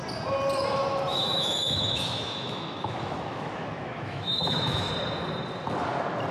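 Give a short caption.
A basketball game in an echoing sports hall: the ball bouncing on the court, with voices of players and spectators.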